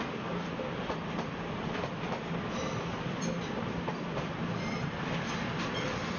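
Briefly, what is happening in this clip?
Train moving through a station, its wheels clicking and knocking over the rail joints.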